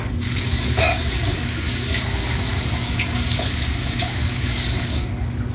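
Bathroom sink tap running, turned on about half a second in and shut off about five seconds in, with a few small knocks.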